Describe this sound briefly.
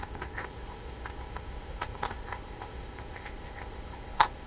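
Scattered light plastic clicks and taps from a DJI Mini 2 drone and its propeller guard being handled and packed away.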